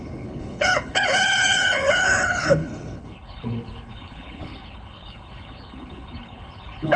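A rooster crowing: one full crow about half a second in, lasting about two seconds, and a second crow starting near the end.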